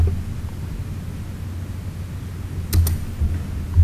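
Laptop keys being pressed, a few sharp clicks with dull low thuds: near the start, about three seconds in and at the end.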